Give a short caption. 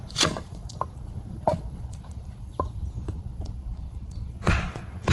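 Hardwood being chopped or split into small sticks.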